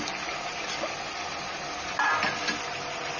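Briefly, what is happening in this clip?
Masala-coated chicken frying with a steady sizzle in a metal pot, while a spatula stirs it, scraping and knocking against the pot now and then.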